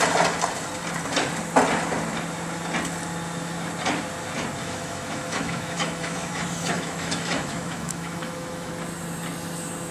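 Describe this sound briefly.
Excavator demolishing a brick building: its engine hums steadily under irregular crunching and clattering of breaking masonry, timber and rubble.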